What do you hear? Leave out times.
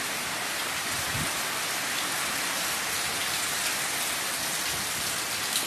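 Heavy rain falling steadily: a dense, even hiss of downpour.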